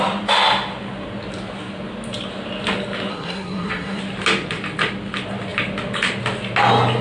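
Close-up eating sounds of rice and fried fish eaten by hand: wet chewing, lip smacks and fingers squishing rice on the plate, as many short clicks over a steady low hum. Two louder, noisier mouthfuls stand out, just under half a second in and about six and a half seconds in.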